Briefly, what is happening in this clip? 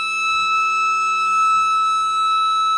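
Mosque's Ramadan siren sounding, the signal at suhur and iftar for when to stop eating and when to break the fast.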